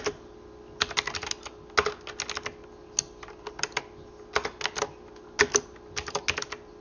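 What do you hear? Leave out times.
Typing on a Havit tenkeyless mechanical keyboard with clicky blue switches and foam added inside the case. Runs of sharp key clicks come in irregular bursts with short pauses between them.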